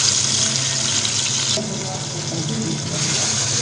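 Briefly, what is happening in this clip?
Sliced onions, tomatoes and green chillies sizzling in hot oil in an aluminium pressure cooker pan.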